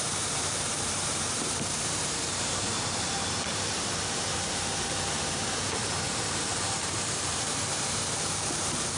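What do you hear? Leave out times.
Costa wide belt sanding machine running steadily: a continuous loud rush of noise with a steady low hum under it.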